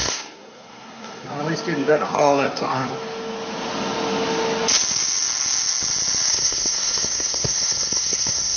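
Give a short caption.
MIG welding steel: two runs of steady arc crackle and hiss.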